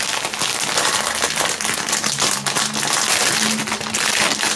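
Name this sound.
plastic wrap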